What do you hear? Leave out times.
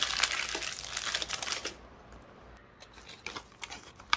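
Small clear plastic bags being handled, crinkling and rustling, with many sharp clicks and taps.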